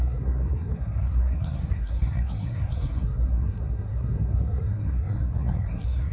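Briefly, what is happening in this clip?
Small birds chirping again and again over a steady low rumble.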